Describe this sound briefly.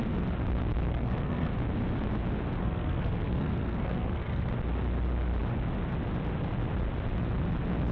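Onboard sound of an RC Formula 1 car driving hard around a carpet track: a loud, steady mix of drivetrain and rolling noise picked up by the car's own small microphone, with no clear rises or falls.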